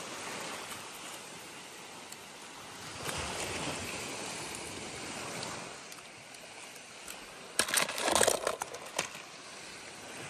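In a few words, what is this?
waves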